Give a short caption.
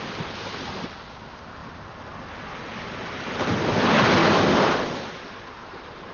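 Sea waves breaking and washing over a shingle beach.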